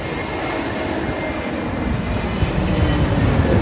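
Twin-engine jet airliner on landing approach passing low overhead, its engine roar building steadily louder, with a faint whine that slides slightly lower as it goes over.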